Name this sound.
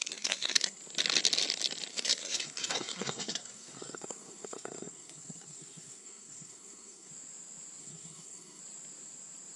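plastic bag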